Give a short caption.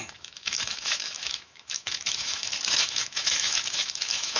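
Clear plastic parts bags crinkling and rustling as plastic model kit parts are handled and pulled out of them.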